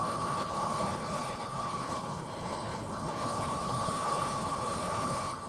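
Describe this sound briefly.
Homemade 160 N model turbine jet engine running on diesel: a steady high whine that wavers slightly in pitch.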